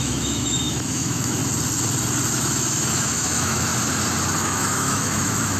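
Mitsubishi Fuso cargo truck driving past close by: a loud, steady diesel engine drone with a low hum over tyre and road noise.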